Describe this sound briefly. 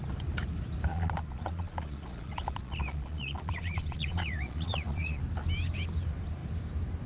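Plastic toy-car parts clicking and knocking as they are handled and fitted together.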